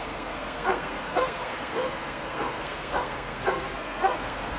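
A dog giving short, high whining yelps, about two a second, repeated through most of the clip.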